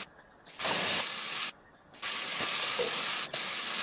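Meat and vegetables sizzling in oil in a pot while being stirred with a spatula. The sizzle cuts out twice, briefly.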